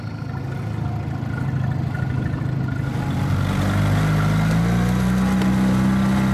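An engine speeds up over several seconds, its pitch rising, then runs steadily at the higher speed.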